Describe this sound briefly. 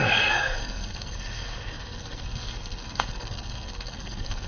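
Small homemade Newman motor running steadily: a magnet rotor spinning on a straightened-paperclip axle in paperclip bearings over a wire coil.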